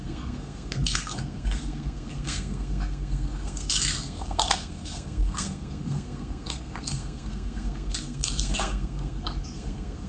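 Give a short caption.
Close-up biting and chewing of a fried chicken wing.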